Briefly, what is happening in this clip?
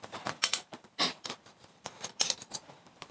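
Kitchen knife chopping lettuce and onion on a plastic cutting board: crisp, sharp cutting strokes in quick runs, with short pauses between them.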